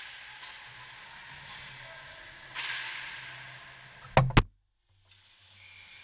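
Ice rink ambience with a steady low hum and two bursts of scraping hiss from skates on the ice, then two very loud sharp knocks on the camera about four seconds in, as it is jolted to a new angle. The sound cuts out for about half a second after the knocks.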